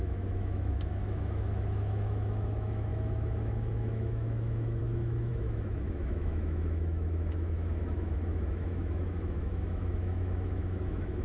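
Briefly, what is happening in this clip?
Car engine and road noise heard from inside the cabin: a strong low drone whose engine note climbs steadily while accelerating up a freeway on-ramp.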